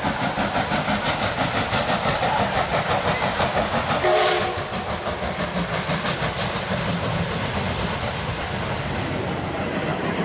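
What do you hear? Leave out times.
JR West D51 200, a 2-8-2 steam locomotive, working hard with a train, its exhaust beating in a fast, steady rhythm over the clatter of wheels and coaches on the rails.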